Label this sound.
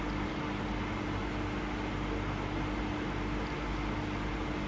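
blood pressure monitor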